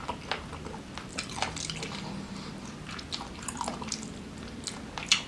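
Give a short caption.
Close-miked eating sounds of grilled chicken with sambal and raw cabbage.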